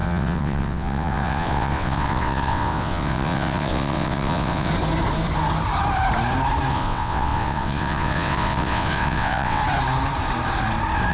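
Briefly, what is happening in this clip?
Nissan 350Z drift car on a drift run: the engine revs up and drops again and again as the throttle is worked, and the tyres squeal steadily through long slides, breaking off briefly a few times between them.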